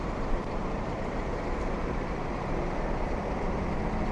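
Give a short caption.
Steady city street traffic noise.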